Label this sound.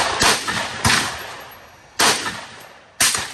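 rifle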